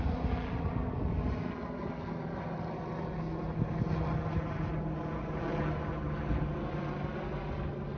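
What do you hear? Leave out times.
Helicopter flying overhead, its rotor and engine sound sweeping with a phasing whoosh as it passes.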